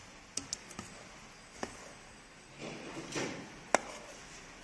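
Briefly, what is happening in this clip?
A steel spoon clinking against a stainless-steel bowl and stirring cold water as lumps of homemade butter are washed: several sharp clinks.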